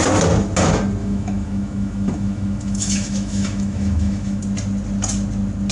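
Dishes being hand-washed in a stainless steel sink. A burst of clattering crockery ends in a sharp knock within the first second, followed by a few soft clinks of ceramic and sponge scrubbing, over a steady low hum.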